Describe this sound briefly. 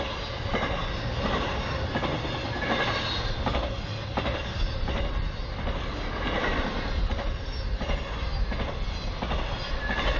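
The cars of a fast intermodal freight train, trailers on flatcars and double-stack container cars, passing close by: a steady heavy rumble of steel wheels on rail with a run of repeated clicks as wheel sets cross the rail.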